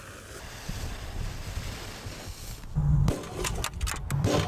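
A-Bomb firecracker's fuse hissing for about three seconds, then one loud bang as it goes off inside a steel .50 cal ammo can and blows the lid open, followed by several shorter sharp cracks and knocks.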